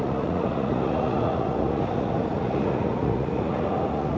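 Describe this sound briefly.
Steady rumble and hum of trains echoing through a large station platform hall, with a few pitched tones drifting over it as an electric locomotive-hauled train approaches from far down the track.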